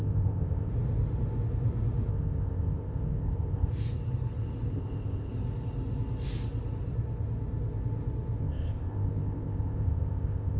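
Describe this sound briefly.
Diesel locomotive running steadily under way, heard from inside the cab as a constant low rumble with a steady whine.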